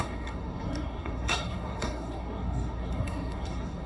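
Metal forks clinking against ceramic dinner plates while eating: a few sharp clinks, the loudest about one and a half seconds in.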